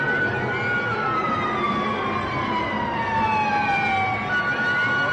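Several overlapping wailing, siren-like tones sliding slowly down in pitch, the loudest one falling steadily over about four seconds, with a steady higher tone entering near the end.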